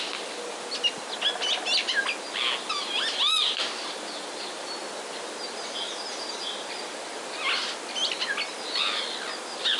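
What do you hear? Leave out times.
Birds chirping and calling: clusters of short, high chirps and whistles, with quieter gaps between.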